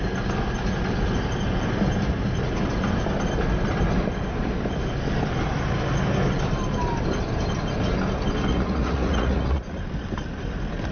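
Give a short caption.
Ute driving, a steady run of engine, tyre and wind noise with a strong low rumble.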